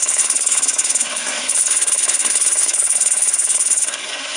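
Mini lathe running while a turning tool cuts a spinning brass rod: a steady motor hum under a dense, high scraping hiss of the cut, with the brass breaking into fine chips. The cutting hiss drops out briefly twice, about a second in and again near the end.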